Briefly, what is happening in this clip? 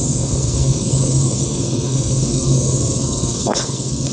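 A golf driver striking a teed ball.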